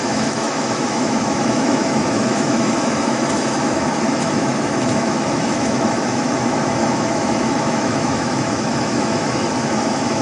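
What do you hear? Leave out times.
Charcoal forge fire burning under a steady air blast, a continuous rushing noise with a few faint crackles, as a kored grass-cutting blade heats in the coals for hardening.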